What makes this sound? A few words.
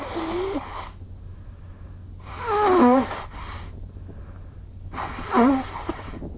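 breathing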